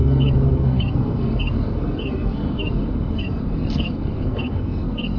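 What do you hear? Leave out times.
Road and engine rumble from inside a car moving slowly through traffic.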